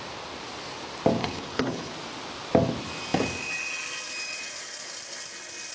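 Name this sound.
band saw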